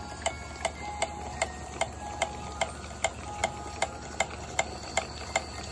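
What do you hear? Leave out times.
Coles' Power Models Worthington-type model steam pump running.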